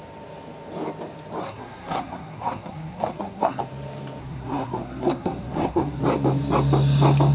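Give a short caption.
Scissors cutting through chiffon fabric laid on carpet: two long runs of quick snips.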